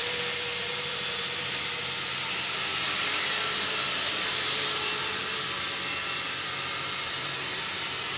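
Wood-Mizer LT300 band sawmill running, its band blade sawing through a claro walnut burl cant with a steady hissing whine that swells slightly around the middle.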